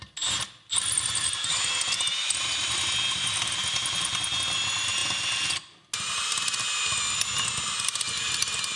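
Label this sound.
cordless drill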